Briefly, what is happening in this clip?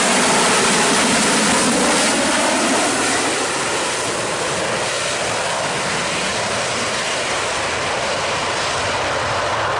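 AV-8B Harrier's Rolls-Royce Pegasus turbofan running at high thrust as the jet hovers and moves slowly on its vectored thrust.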